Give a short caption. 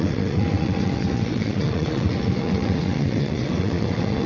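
Electric commuter train passing close by with a steady rumble of wheels on the rails.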